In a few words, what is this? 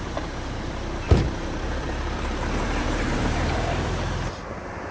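police siren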